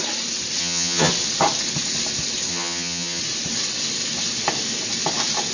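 Sliced bell peppers, onions and scotch bonnet sautéing in oil in a nonstick pan: a steady sizzle, with a few sharp knocks of the utensil against the pan as the vegetables are stirred.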